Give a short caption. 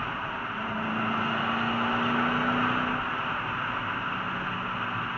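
Ford GT's engine heard from inside the cabin over steady road noise.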